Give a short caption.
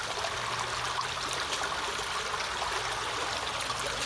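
Muddy water flowing steadily into the mouth of a culvert as its clog of leaves and twigs is cleared.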